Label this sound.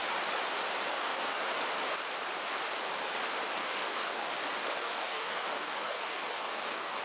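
stream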